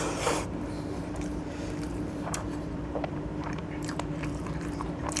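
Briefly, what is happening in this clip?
Close-up eating sounds of a man chewing and biting into chicken curry and rice eaten by hand: wet chewing, lip smacks and clicks.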